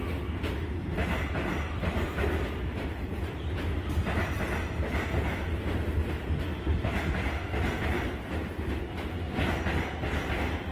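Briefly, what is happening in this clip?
New York City subway train running along the platform: a steady low rumble, with wheels clacking over rail joints again and again.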